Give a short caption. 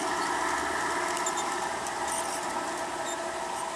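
G-scale model log train rolling past on its track, the wheels and motor making a steady whirr with a high squeal.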